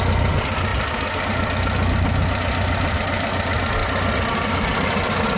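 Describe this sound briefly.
Case 530 tractor's four-cylinder engine, running on LP gas, idling steadily.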